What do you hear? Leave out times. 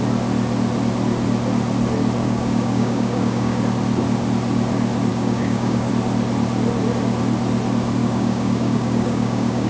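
A steady low hum that stays the same throughout, with no clear animal calls over it.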